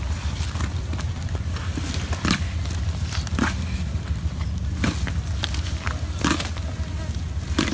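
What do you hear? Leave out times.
Komodo dragons feeding on a goat carcass.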